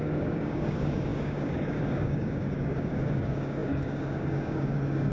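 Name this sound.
motorcycle engine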